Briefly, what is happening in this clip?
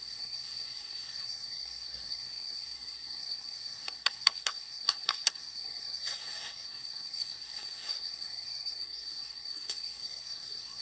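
Steady high-pitched insect drone, with scattered knocks and scrapes of a steel trowel and stones being set in mortar.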